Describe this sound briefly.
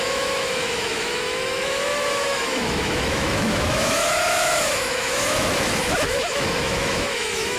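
Electric motors and 5-inch propellers of an FPV racing quadcopter (T-Motor 1806 2300kv on 4S), heard from the onboard camera. The motors whine at several close pitches that rise and fall with throttle.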